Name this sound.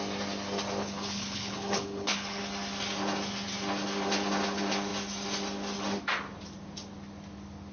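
electric arc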